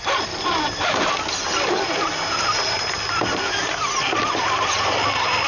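Traxxas TRX-4 RC crawler's electric motor and geartrain whining as it crawls over rocks and wooden sticks, with a steady high whine throughout and a few sharp knocks as the tyres climb.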